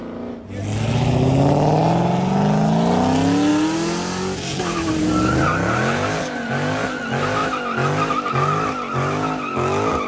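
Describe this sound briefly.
Muscle cars, a Chevrolet Camaro ZL1 and a Dodge Charger, accelerating hard, their engines revving up in rising sweeps.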